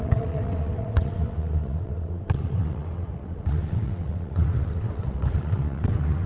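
Basketball bouncing on a hardwood gym floor: a few sharp bounces about a second apart in the first half, with short high sneaker squeaks on the floor later on.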